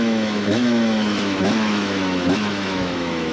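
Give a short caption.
Cagiva Mito 125's single-cylinder two-stroke engine through an Arrow exhaust, heard from the rider's seat under way.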